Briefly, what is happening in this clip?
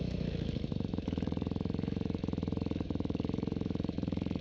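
Dirt bike engine heard from on board while riding off-road, revving up and down over and over.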